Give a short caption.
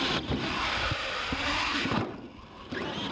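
R/C monster truck running over a dirt track, its motor whirring in short rising and falling bursts as the throttle is worked, with its tires churning dirt.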